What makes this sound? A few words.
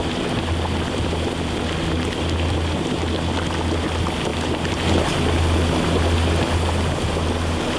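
gas burner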